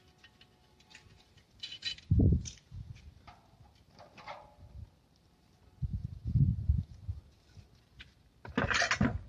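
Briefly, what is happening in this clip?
Handling sounds of a plastic satellite-dish LNB holder being fitted with small screws and bolts by hand: scattered sharp clicks and little rattles with low dull bumps, in several short bursts separated by quiet gaps.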